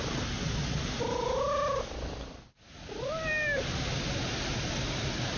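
Calico cat meowing three times: short, arching mews, the middle one longer and steadier.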